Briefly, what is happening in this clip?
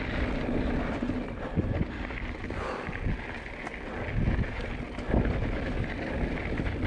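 Mountain bike rolling along a dirt singletrack trail: steady tyre and drivetrain noise, broken by frequent short knocks and rattles as it goes over bumps.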